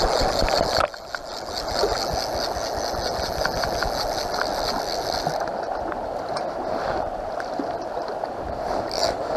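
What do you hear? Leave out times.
River water running steadily around a wading angler.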